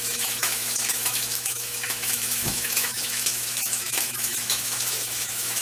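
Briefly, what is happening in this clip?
Thin slices of beef sizzling in oil in a frying pan, with metal tongs clicking and scraping against the pan as the pieces are turned.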